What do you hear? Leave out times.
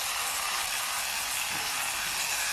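Handheld electric rotary carving tool grinding into wood, a steady high hiss that holds at an even level throughout.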